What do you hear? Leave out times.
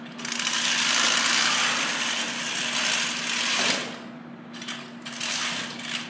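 FRC competition robot driving on carpet.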